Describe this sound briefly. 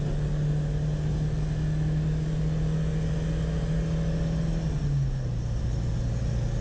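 Chevrolet Chevette 1.6 four-cylinder engine pulling the car along, heard from inside the cabin.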